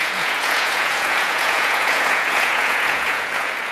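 Audience applauding, a steady dense clapping that eases off slightly near the end.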